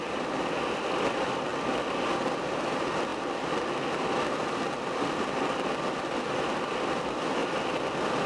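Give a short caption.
Car cruising at a steady speed: even tyre and wind noise.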